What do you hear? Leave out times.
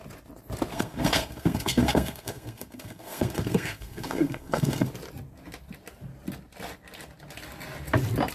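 Cardboard boxes of water-filter cartridges being set down and slid into place in a drawer: irregular knocks, scrapes and rustles of cardboard.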